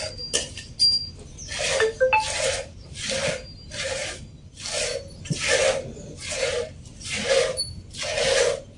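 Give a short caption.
Hand-milking a cow.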